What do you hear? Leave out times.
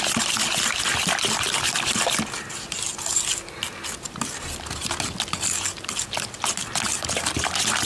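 Wire whisk stirring cream and sauces in a stainless steel bowl: a fast run of metallic scraping and clicking with sloshing liquid.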